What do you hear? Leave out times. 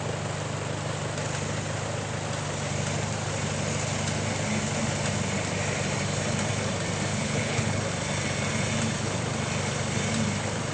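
4x4 pickup's engine idling steadily under an even hiss.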